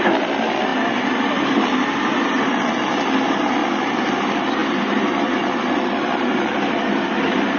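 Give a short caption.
Caterpillar tracked excavator's diesel engine running steadily.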